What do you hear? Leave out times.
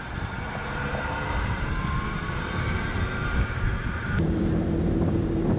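Road traffic and riding noise from several clips.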